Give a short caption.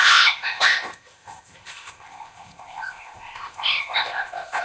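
Shiba Inu puppies yapping as they play-fight.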